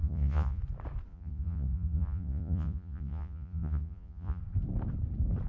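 A hiker's footsteps on a trail, a string of steps at walking pace.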